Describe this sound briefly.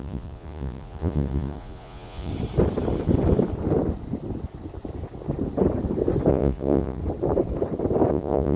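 Wind buffeting a handheld phone's microphone.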